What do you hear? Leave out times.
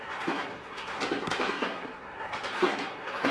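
Refrigerator door ice dispenser running, ice cubes clattering out of it in a continuous, irregular rattle.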